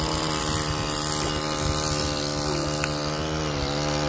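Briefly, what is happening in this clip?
An engine running at a steady speed with a continuous humming drone.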